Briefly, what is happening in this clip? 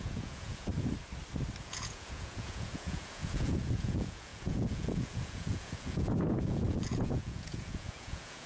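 Wind buffeting the microphone in irregular gusts, a low rumble that swells and fades, with a few faint ticks.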